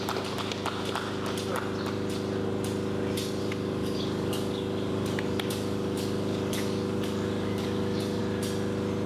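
A steady hum made of several held tones, with irregular sharp clicks scattered over it, a few every second.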